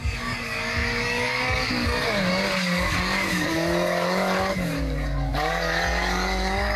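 Off-road 4x4's engine revving, its pitch rising and falling as the throttle changes, with sharp drops about two seconds in and again near five seconds.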